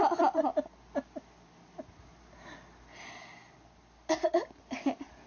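A girl giggling in short breathy bursts: a quick run of giggles lasting about a second at the start, and another run about four seconds in.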